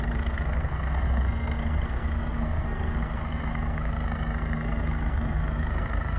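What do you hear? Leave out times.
Bell 429 twin-turbine helicopter hovering low and descending to land: the steady beat of its four-blade main rotor, turning at about 395 RPM, over a high turbine whine.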